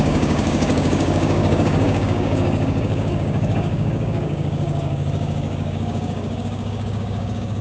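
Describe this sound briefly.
Domestic cat purring close to the microphone: a steady, low, fast-pulsing rumble that slowly softens.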